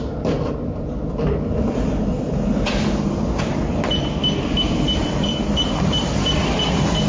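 Technogym treadmill starting up from its Quick Start button: a couple of clicks, then the motor and belt running with a low rumble that slowly grows louder. About four seconds in, a high pulsing whine from the drive motor comes in.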